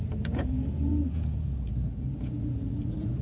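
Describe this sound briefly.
Minibus engine and road noise heard from inside the cabin, a steady low rumble.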